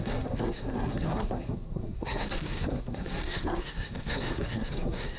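Downhill mountain bike ridden fast over a dirt forest trail: a steady rumble of knobby tyres on dirt with frequent rattles and knocks from the bike over bumps, and wind on the microphone.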